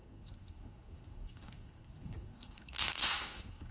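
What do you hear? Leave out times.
Clear pink slime with flower-shaped confetti squeezed and worked by hand.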